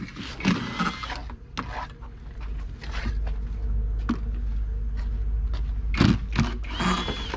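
Cordless drill running in short bursts as it unfastens the bolts on the flanges of a concrete planter mould, with sharp knocks in between.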